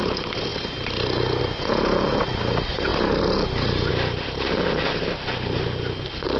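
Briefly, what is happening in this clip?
Domestic cat purring, swelling and easing with each breath.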